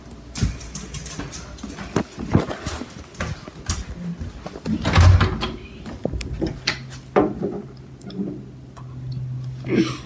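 Handling noise of a phone camera being moved about: scattered knocks, bumps and rubbing, with one louder thump about five seconds in. A low steady hum comes in about seven seconds in.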